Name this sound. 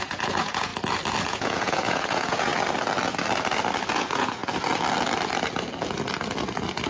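firecracker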